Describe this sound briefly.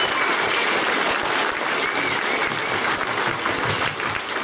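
An audience of schoolchildren applauding.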